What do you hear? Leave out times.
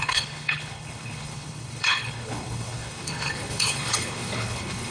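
Metal spatula clinking and scraping against the pan and serving plate as stir-fried food is dished out. The clinks come in short, scattered knocks.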